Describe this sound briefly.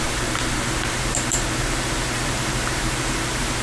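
A few faint, sharp clicks at a computer.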